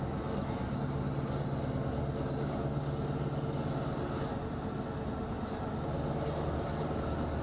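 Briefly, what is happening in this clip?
Scania R620's 16-litre V8 diesel with loud exhaust pipes running steadily while the fully loaded tipper drives along.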